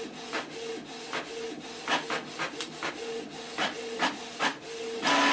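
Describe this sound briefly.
Canon Pixma MG2551S inkjet printer printing a test page.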